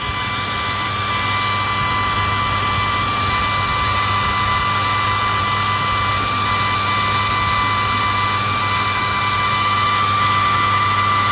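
Sculpfun S9 laser engraver with a 33-watt module and air assist running an engraving job at 30 mm/s: a steady hiss with a whine from the module's cooling fan and air assist, and the stepper motors driving the head.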